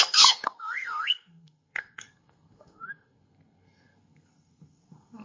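Indian ringneck parakeet giving a quick run of high, squeaky, wavering whistled calls in the first second and a half. These are followed by two soft clicks and a faint chirp, then it goes mostly quiet.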